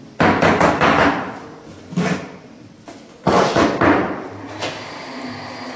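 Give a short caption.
A steel trowel working wet cement-based tile adhesive on a concrete floor.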